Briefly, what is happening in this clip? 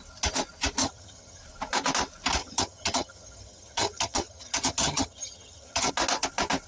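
Metal potato masher mashing and stirring a thick vegetable masala in a nonstick frying pan. Its head knocks and scrapes against the pan in irregular bursts of clinks, with short pauses between.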